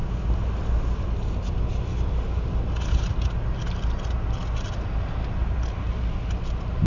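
Steady low background rumble, with a few faint high clicks in the middle.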